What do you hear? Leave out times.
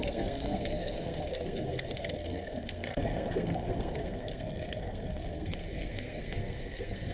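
Underwater ambient sound picked up by a diving camera: a steady, muffled rush of water noise.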